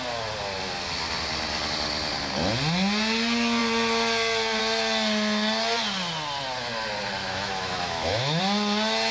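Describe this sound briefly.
Two-stroke chainsaw cutting into a dead pine trunk.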